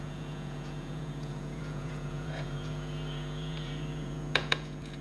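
A steady low hum throughout, with two sharp clicks close together near the end as the plate is set down on the table.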